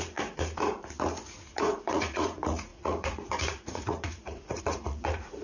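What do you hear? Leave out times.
Metal spoon stirring damp gingerbread crumbs in a plastic food container.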